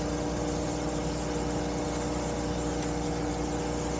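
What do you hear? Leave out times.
Mercruiser MPI boat engine running evenly at cruise speed, about 3,500 RPM, over wind and water noise. It holds a steady pitch and level with no bucking or surging, after the anti-siphon valve and fuel line were replaced.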